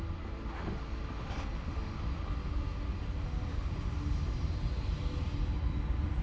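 Approaching diesel freight locomotives: a steady deep rumble that slowly grows louder as the train comes around the bend.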